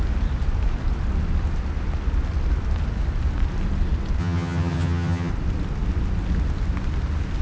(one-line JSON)
{"title": "tree, islands tail, Mitte, Berlin, Germany - rain", "date": "2015-09-06 14:03:00", "description": "Sonopoetic paths Berlin", "latitude": "52.51", "longitude": "13.41", "altitude": "32", "timezone": "Europe/Berlin"}